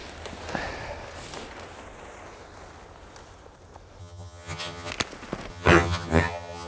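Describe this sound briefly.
Cut brush and leafy branches rustling, crackling and scraping as they are gathered up, dragged over grass and heaved onto a trailer, with footsteps.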